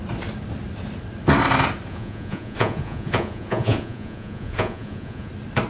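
A person getting up and moving about: a brief rustling scrape about a second in, then a string of light, irregular knocks and clicks.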